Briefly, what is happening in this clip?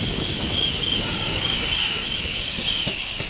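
Steam hissing from GWR Manor-class 4-6-0 No. 7812 Erlestoke Manor as it runs slowly into the platform.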